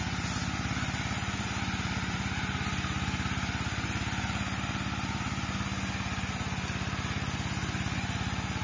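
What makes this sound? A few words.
mower engine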